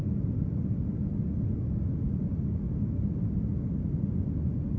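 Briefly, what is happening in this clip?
Steady low roar of a Boeing 787-9 Dreamliner's cabin in flight: engine and airflow noise heard from inside, unchanging throughout.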